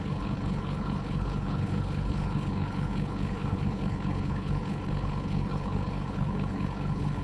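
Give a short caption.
Hyundai HY5508 oil-free air compressor running steadily with a fast, even pulsing as it fills its tank.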